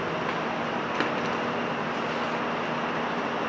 Queens Square, Belfast, UK - Albert Memorial Clock
Recording of pedestrians, vehicles, cyclists, and skateboarders in windy conditions.
County Antrim, Northern Ireland, United Kingdom